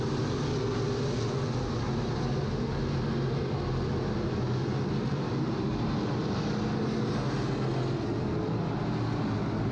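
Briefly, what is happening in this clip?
A field of B-Modified dirt-track race cars' V8 engines running loud and steady as the pack laps the oval.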